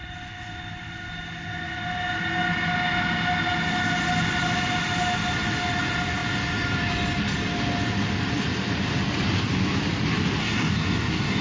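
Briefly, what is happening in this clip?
Freight train of tank wagons hauled by an electric locomotive approaching and rolling past.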